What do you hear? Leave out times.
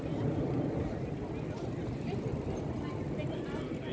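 Outdoor crowd hubbub: many people talking indistinctly while a stream of bicycles rolls past, with occasional small clicks and rattles.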